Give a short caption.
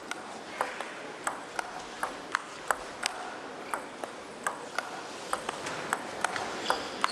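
Long table tennis rally.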